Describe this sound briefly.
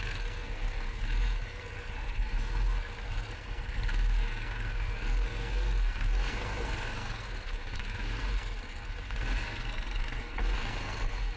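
Yamaha ATV's engine running steadily while it is ridden over a rough, rocky dirt trail. A strong low rumble is broken by scattered short knocks from bumps.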